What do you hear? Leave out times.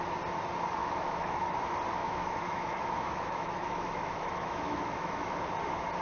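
MTR M-train metro car running at steady speed through the Eastern Harbour Crossing tunnel, heard from inside the car: a continuous rumble of wheels on rail with a sustained howling whine over it. The howl is the noise from the A237 end that the recordist likens to the old A185 car.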